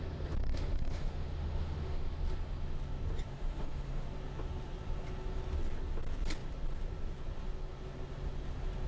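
Invero transit bus cruising at highway speed, heard from inside the cabin: a steady low engine drone with road noise, broken by a few brief rattles and clicks.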